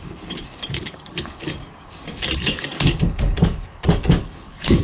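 Slide hammer on a blind bearing puller being worked up and down to pull a bearing out of an aluminium two-stroke crankcase half. It makes a run of sharp metal clanks and knocks, the heaviest ones in the last two seconds, as the bearing comes free.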